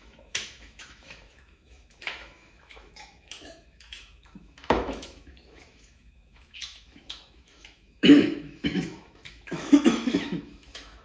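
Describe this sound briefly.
Two people eating by hand: chewing and mouth noises, with scattered clicks and knocks of fingers and food against steel platters.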